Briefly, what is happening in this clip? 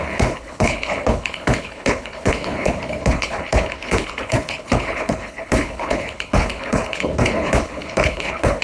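Boxing gloves punching a floor-to-ceiling ball.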